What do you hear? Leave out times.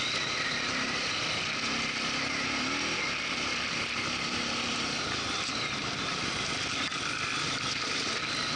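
Off-road vehicle engine running continuously on a dirt trail ride.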